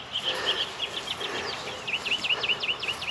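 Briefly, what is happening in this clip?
A songbird singing a rapid run of short chirps and quick down-slurred notes. Under it is faint rustling of loose soil and mulch being smoothed by hand.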